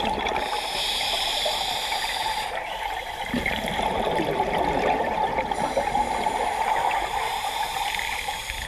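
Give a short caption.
Scuba diver breathing through a regulator underwater.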